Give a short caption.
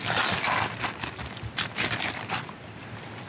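Dry forest leaf litter crunching and rustling in several irregular bursts, with quiet gaps between them.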